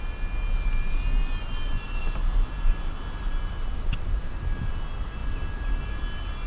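Wind buffeting the microphone as a steady low rumble, with a faint thin steady whine above it and one sharp click about four seconds in.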